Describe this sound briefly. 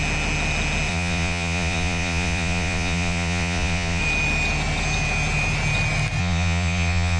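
Heavy diesel truck engine running steadily.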